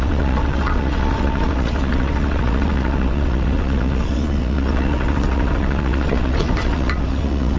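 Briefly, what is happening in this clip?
Bobcat E42 mini excavator's diesel engine running steadily as the machine works, with a few sharp knocks along the way.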